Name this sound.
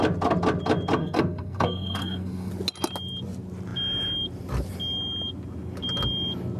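excavator engine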